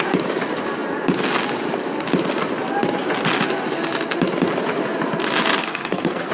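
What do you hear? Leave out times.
Aerial fireworks bursting in a display.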